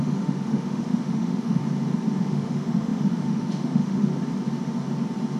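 Steady low hum and hiss of a running appliance, with a faint constant whine over it; one brief faint tick about three and a half seconds in.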